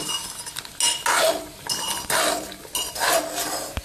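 Metal spoon stirring thick mango chutney in a metal pot: several scraping strokes, some starting with a clink against the pot's side.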